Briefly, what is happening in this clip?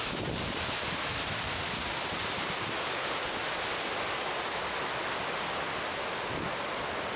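Steady rushing of whitewater at Thunderhouse Falls, a large river cascade running over granite ledges at low water.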